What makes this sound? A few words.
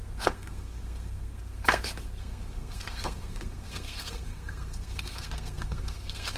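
paper pad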